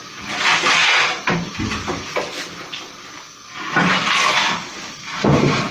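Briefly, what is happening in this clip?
A long wooden peel scraping and knocking on the stone floor of a wood-fired bread oven as trays of prosphora are slid in. The scrapes come in several irregular swishes, with a few sharp knocks.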